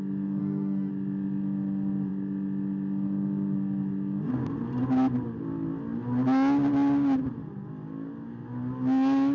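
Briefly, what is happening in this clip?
Honda S2000 race car's four-cylinder engine running at steady revs.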